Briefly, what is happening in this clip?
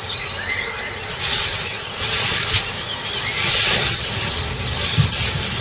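Dry grass rustling and crackling in uneven bursts as a tiger pushes through it, with a few soft low footfalls.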